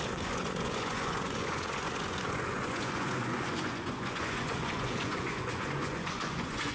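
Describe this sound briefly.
Skateboard wheels rolling over brick pavers make a steady rumble.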